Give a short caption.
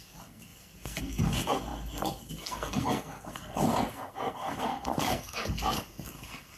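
German shepherds scuffling with a small dog, making short growls and whimpers in irregular bursts, with panting.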